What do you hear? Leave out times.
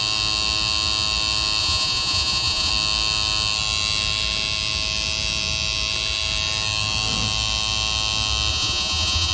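Tattoo machine running with a steady electric buzz as the needle works ink into skin, its pitch shifting slightly now and then.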